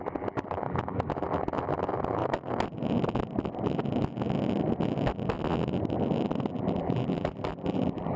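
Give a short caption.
Longboard wheels rolling fast over concrete pavement.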